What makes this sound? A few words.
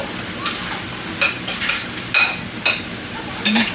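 utensils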